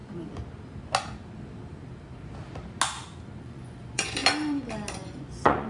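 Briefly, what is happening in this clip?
Dishes and cutlery clinking and knocking in about eight separate sharp strikes.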